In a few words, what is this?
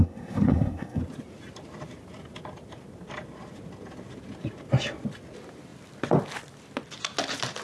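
packaging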